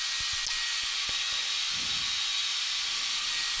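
Steady airy hiss of a hair dryer blowing on the canvas to dry wet acrylic paint, with one sharp click near the start.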